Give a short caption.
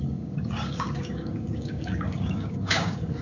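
Bathwater sloshing and splashing in a filled bathtub as a person shifts and thrashes in it, in irregular splashes over a steady low hum.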